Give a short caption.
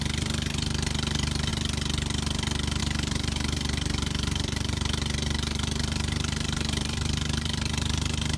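The tow boat's engine runs steadily under load while pulling a banana boat, with a steady hiss of wind and water over it.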